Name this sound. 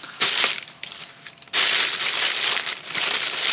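plastic bag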